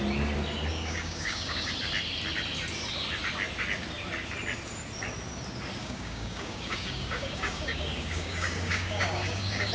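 Mallard ducks quacking on a pond in two bouts of short, rapid calls, with small birds chirping and faint distant voices.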